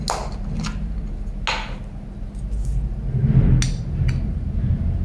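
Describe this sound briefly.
Glass oil bottles and a metal spoon being handled on a tabletop.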